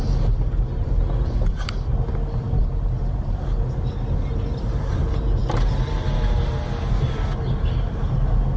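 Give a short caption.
Car driving slowly along a street, heard from inside the cabin: a steady low rumble of engine and tyres on the road, with a few sharp clicks or knocks along the way.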